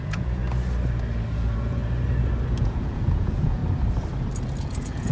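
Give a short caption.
Car engine and road noise heard from inside the cabin as the car pulls away and drives over a railroad crossing.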